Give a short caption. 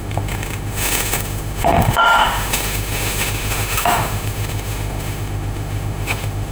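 Clear plastic disposable gloves crinkling and rustling as hands pull boiled chicken thigh meat off the bone. Four sharper crackles or knocks are scattered through it.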